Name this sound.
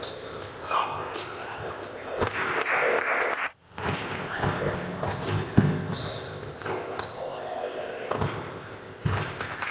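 basketball game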